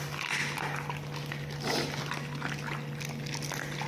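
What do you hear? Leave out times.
A pit bull licking and chewing: irregular wet smacks and clicks, over a steady low hum.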